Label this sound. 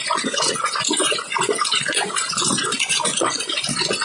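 stream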